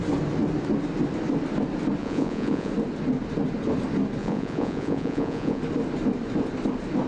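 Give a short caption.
ALn 668 diesel railcar under way, heard from inside its cab: a steady diesel engine drone mixed with wheel and rail noise from the track.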